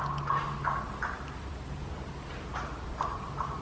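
Horse hooves clip-clopping at a walk: a run of a few steps, a pause, then a few more steps near the end.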